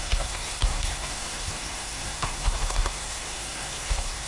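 Computer keyboard keys clicking: a dozen or so scattered, irregularly spaced keystrokes over a faint steady hiss.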